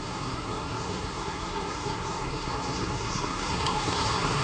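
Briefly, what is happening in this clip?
CC 201 diesel-electric locomotive approaching with its engine running and growing louder.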